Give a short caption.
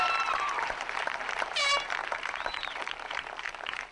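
Audience clapping and cheering for a graduate.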